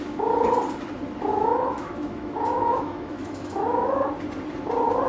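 Kitten giving a short, chicken-like call about once a second, five times, each call rising slightly in pitch. The sound comes from a dilated esophagus (megaesophagus), which the vet thinks most likely presses on the larynx and windpipe.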